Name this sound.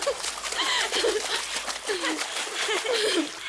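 gunshot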